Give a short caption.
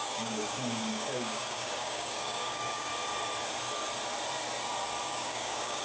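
Handheld hair dryer blowing steadily on twisted hair, a loud, even rush of air with a faint steady whine in it.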